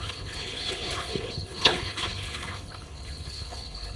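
Steady, high-pitched chirring of crickets, with one sharp click about two seconds in.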